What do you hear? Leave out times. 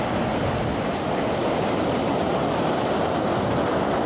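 North Sea surf breaking and washing up a sandy beach: a steady rush of waves that swells and eases gently.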